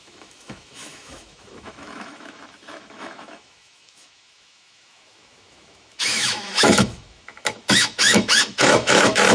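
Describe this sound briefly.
Cordless drill driving a screw into wood in a run of short trigger bursts.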